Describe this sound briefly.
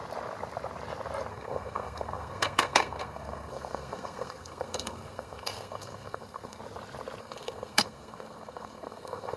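Whole stuffed chicken frying in hot oil in a pot: a steady sizzle and bubbling of the oil.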